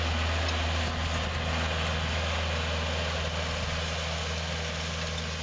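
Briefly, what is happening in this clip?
Kubota compact tractor's diesel engine running steadily under load as it pulls a plow through dry soil.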